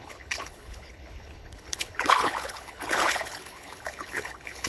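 A stingray flapping its wings in shallow water, splashing in two short bursts about two and three seconds in, with quieter water sounds between.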